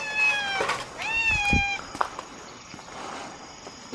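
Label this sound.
cat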